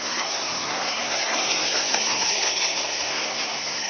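Water gushing out of the open end of a plastic pipe and splashing onto wet ground: a steady rush.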